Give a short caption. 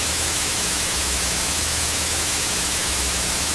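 Noise floor of an APS Aeon 2 studio monitor speaker with no signal playing, picked up close by a microphone: a steady hiss with a faint low mains hum underneath.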